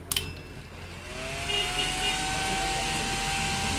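A home UPS inverter switching on from a 12-volt supply after repair. A click comes about a third of a second in. From about a second in, a whir rises in pitch over roughly a second and then runs steadily, like a small cooling fan spinning up.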